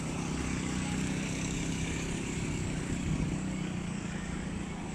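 Heavy diesel bus engine running with a steady low drone, easing off near the end.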